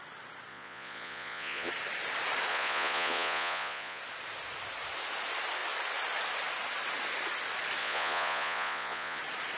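Soft rushing water noise, with no tune, swelling and easing twice.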